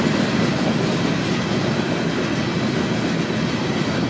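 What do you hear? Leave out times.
CSX coal train's hopper cars rolling past: a steady rumble and clatter of steel wheels over the rails.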